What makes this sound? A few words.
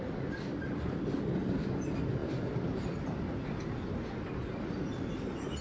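freight train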